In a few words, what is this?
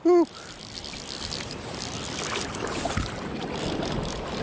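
laughter, river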